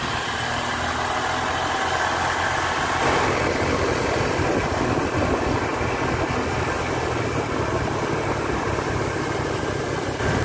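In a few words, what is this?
motorcycle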